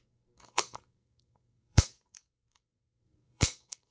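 Sharp metallic clicks of a Crosman CO2 revolver's action being worked: two loud snaps about a second and a half apart, with a smaller one before them and faint ticks between.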